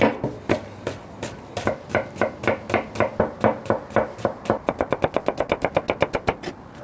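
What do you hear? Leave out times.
A knife chopping shallots on a wooden cutting board: a few scattered cuts.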